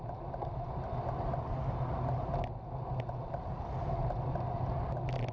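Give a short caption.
Wind and road noise from a road bike in motion, heard through a handlebar-mounted camera: a steady rumbling rush with scattered small clicks and rattles from the mount.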